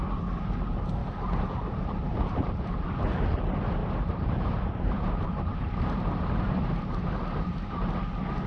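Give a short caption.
Steady wind rushing over the microphone of a camera carried on a moving bicycle, mixed with road noise.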